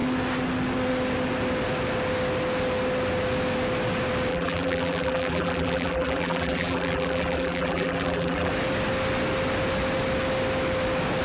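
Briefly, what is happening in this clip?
RC model plane's motor and propeller running steadily in flight, heard from a camera on board.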